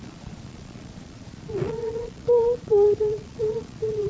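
A woman humming a tune with her mouth closed: a few short held notes that begin a little before halfway and move between two or three pitches.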